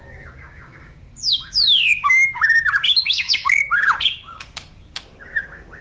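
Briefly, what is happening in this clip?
White-rumped shama singing.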